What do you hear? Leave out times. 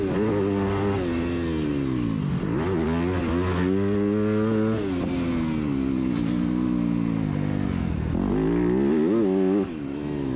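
A 2021 Yamaha YZ250F's 250 cc four-stroke single-cylinder engine under hard riding, its pitch climbing and falling over and over as the rider opens and closes the throttle through the gears.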